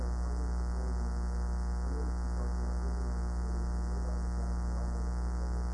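Steady electrical mains hum with a stack of higher overtones, carried at a low level on the lecture-hall microphone recording.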